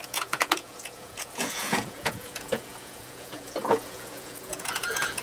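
Irregular plastic clicks and knocks as the ink tank cover is fitted and snapped onto an Epson L3110 printer, with one sharper knock about four seconds in.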